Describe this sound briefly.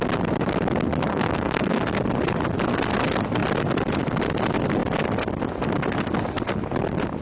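Wind rushing over an outside microphone on a Jeep CJ7 driving along a dirt trail, with tyre and road noise from the dirt surface and frequent short crackles.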